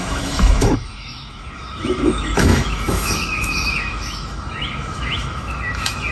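Small birds chirping over steady outdoor background noise, with a dull thump about half a second in and a single sharp click, the loudest sound, near the middle.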